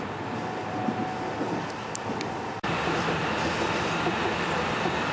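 Cabin of a JR West 207 series commuter train running at speed: a steady rumble of wheels on rail and running noise. About two and a half seconds in, the sound cuts out for an instant and comes back a little louder.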